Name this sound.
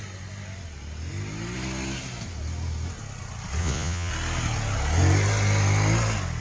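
motorcycle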